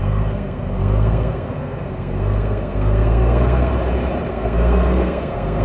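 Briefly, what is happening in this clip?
JCB 3DX backhoe loader's diesel engine working under load as the front bucket pushes mud.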